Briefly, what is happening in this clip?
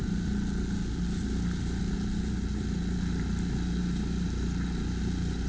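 Small outboard motor on an F-Rib 275 inflatable boat running steadily under way.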